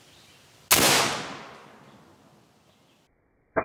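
A single shot from a .72 caliber Zeus pre-charged pneumatic big-bore air rifle about a second in: one loud report that fades over about a second. Near the end a loud, muffled, steady rumble begins.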